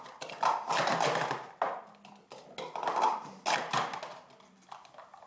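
Plastic sport-stacking cups clattering in a rapid run of clacks as they are stacked up into pyramids and swept back down into stacks. The clacking thins out over the last second or two.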